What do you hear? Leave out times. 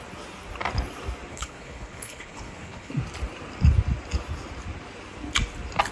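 A person chewing a mouthful of soft braised pork adobo and rice, eaten by hand, with scattered small wet mouth clicks.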